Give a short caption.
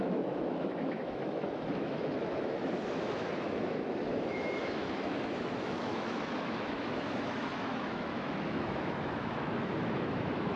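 Street traffic at a tram junction: a tram running along its rails and cars passing on a wet road, making a steady rushing noise with a few faint brief squeals.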